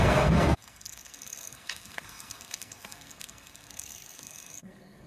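Loud running rumble inside a suburban electric train carriage that cuts off less than a second in. It is followed by faint light clicking from a folding bicycle and a few short high chirps.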